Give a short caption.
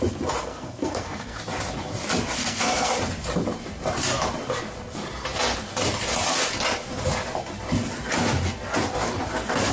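Cardboard shipping box being pulled apart and rummaged by hand, with irregular rustling and scraping in short bursts.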